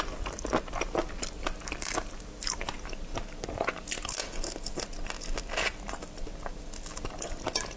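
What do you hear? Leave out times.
Close-miked eating of raw shrimp: a person biting and chewing, with a dense run of crisp crunches and wet mouth clicks.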